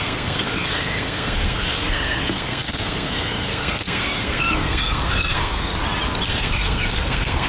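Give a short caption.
Many birds chirping and calling in a mixed chorus, short notes and rising-and-falling calls overlapping throughout, over a steady high insect drone. Low wind rumble on the microphone at times.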